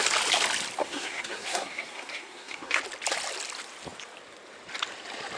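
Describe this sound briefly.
Shallow river water rushing and splashing as a hooked salmon thrashes during the fight.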